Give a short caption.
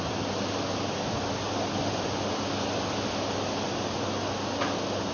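Mobile crane's engine running steadily.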